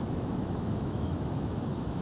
Unnamed Road, Prestatyn, UK - Reed Bed and Dunes, Lower Gronant
Late evening recording between reed beds and dunes at Gronant, Clwyd. Recorded on a Tascam DR-40 using the on-board microphones as a coincident pair with windshield.